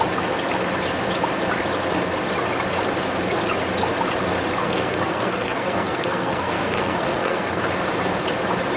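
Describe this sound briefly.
Aquarium water trickling and bubbling steadily from the tank's filter and aeration, with a faint steady hum underneath.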